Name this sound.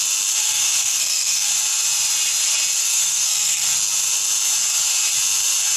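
rotary tool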